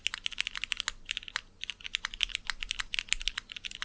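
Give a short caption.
Typing on a Keychron Q3 aluminium-plate, gasket-mount keyboard with lubed Cherry MX Black Hyperglide linear switches and Drop DCX Modern Dolch keycaps: runs of quick keystrokes broken by a few short pauses.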